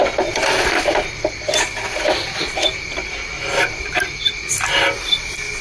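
Irregular small clicks and taps from fingers pressing and handling a water-pump motor starter's contactor and its wiring, with a faint steady chirring of crickets behind.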